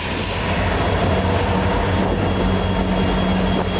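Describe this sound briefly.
CSX SD40-2 and SD60 diesel-electric locomotives pass close, with the engines running as a steady low rumble and the wheels clattering on the rails.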